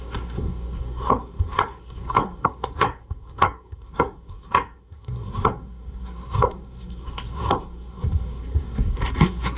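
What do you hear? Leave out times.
Kitchen knife slicing garlic and green onion on a wooden cutting board.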